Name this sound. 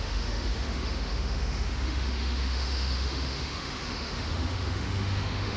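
road traffic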